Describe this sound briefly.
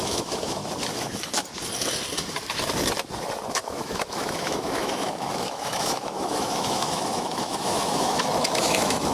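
Skateboard wheels rolling over pavement and tiles, broken by sharp cracks of tail pops, board clacks and landings over several tricks.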